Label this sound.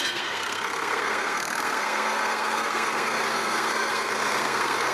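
tractor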